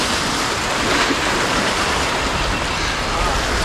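Steady surf washing against a rock wall, with wind buffeting the microphone.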